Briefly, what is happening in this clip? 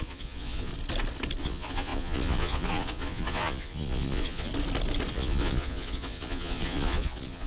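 Mountain bike clattering over rock as it rolls down a rough trail, with many short knocks and rattles from the wheels and frame. A heavy, steady wind rumble on the camera microphone runs underneath.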